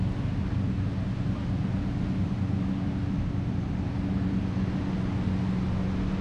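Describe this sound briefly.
A boat engine running steadily at an unchanging pitch, with surf washing in and wind buffeting the microphone.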